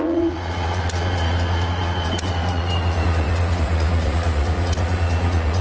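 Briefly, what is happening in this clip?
EMD SD40-2 and SD40-3 diesel locomotives working hard as they pass close by, their 16-cylinder 645 engines revved up to pull a freight up a grade.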